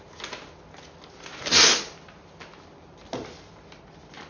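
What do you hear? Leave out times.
Paper tearing imitated with the mouth: short hissing rips that sound like a sheet being torn.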